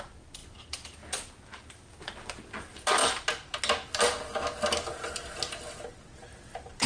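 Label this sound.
ratchet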